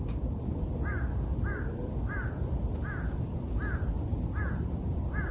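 A crow cawing over and over, short evenly spaced calls about one every two-thirds of a second, beginning about a second in.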